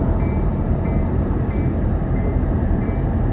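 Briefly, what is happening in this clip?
HO scale model trains running on a layout: a steady rumble of motors and wheels on track.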